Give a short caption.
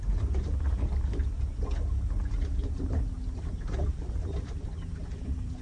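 Steady low rumble of wind and choppy water against an aluminum boat's hull, with scattered small clicks and knocks.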